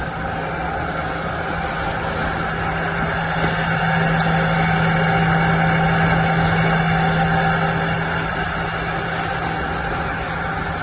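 Steady hum of an aspirating smoke detector's air-sampling fan drawing air through the sampling pipes, with a low tone and fainter higher tones; it grows louder in the middle as the unit is approached.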